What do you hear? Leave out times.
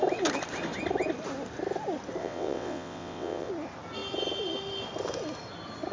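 Domestic pigeons cooing.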